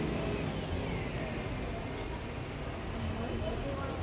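Background of a busy shopping centre: faint, indistinct voices over a steady low rumble.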